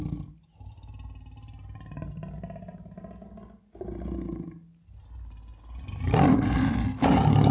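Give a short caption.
Lion roaring: low, deep calls build into a loud roar.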